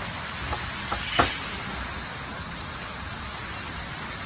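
Leisuwash 360 touchless car wash machine's high-pressure water jets spraying a car, a steady hiss of water with a thin, steady high whine. Three short knocks come between about a half and one and a half seconds in, the last the loudest.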